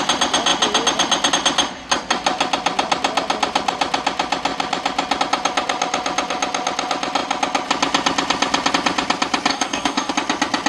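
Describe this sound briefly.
Hydraulic rock breaker on a Hyundai crawler excavator hammering an overhanging rock face, a rapid, steady stream of blows.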